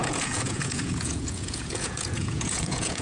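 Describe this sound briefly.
Embers of a burning log in a campfire crackling and popping as a metal rod works at the glowing wood.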